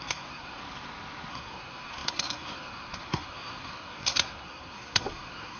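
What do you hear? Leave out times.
About seven short, sharp clicks and ticks at irregular intervals.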